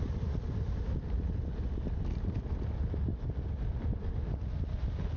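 Wind buffeting the microphone of a moving cyclist, a steady low rumble.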